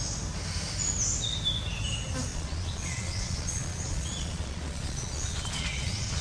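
Forest ambience with birds calling in short whistled chirps and quick falling glides, over a steady low rumble.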